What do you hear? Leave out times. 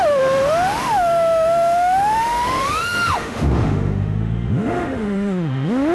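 Whine of a 5-inch FPV freestyle quadcopter's brushless motors (2306, 1750 kV, on 6S) spinning 5.1-inch tri-blade props, its pitch sliding up and down with every throttle change.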